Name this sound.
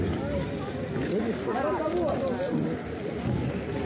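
crowd voices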